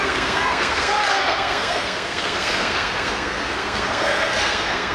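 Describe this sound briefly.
Ice rink game sound: indistinct spectators' and players' voices and calls.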